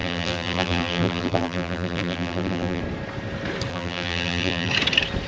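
Wind buffeting the microphone over sea water slapping against the side of an inflatable boat, a steady rushing noise with a few faint clicks.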